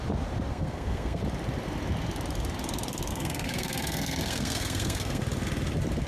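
Road traffic with wind rumbling and thumping on the microphone. About two and a half seconds in, a vehicle's hiss with fast fine ticking rises, then fades out about two and a half seconds later.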